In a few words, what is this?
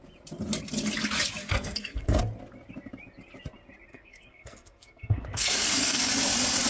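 kitchen tap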